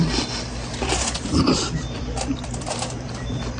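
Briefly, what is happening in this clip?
Close-up eating sounds: chewing.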